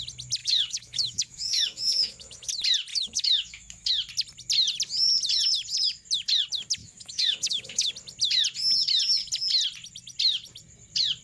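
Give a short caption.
Bar-winged prinia (ciblek) singing hard.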